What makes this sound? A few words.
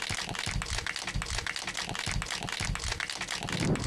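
reach stacker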